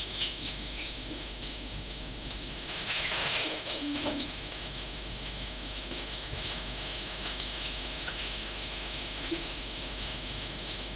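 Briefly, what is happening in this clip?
Sweet potato slices sizzling in hot oil in a frying pan.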